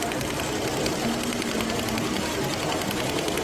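Tajima multi-needle commercial embroidery machine stitching a cap, its needle striking in a fast, steady run of clicks.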